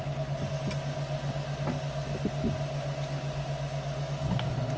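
Steady low hum of a Qidi X-One 2 3D printer's fans while it warms up, with a faint hiss; the hum steps down slightly in pitch about four and a half seconds in. A few faint, short clicks of handling are scattered through it.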